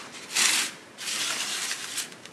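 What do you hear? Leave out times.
Hands scooping and working potting mix into a pot around a plant's roots.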